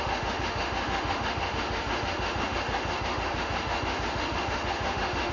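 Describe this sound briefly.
1936 John Deere D's two-cylinder engine running steadily with an even, unbroken beat.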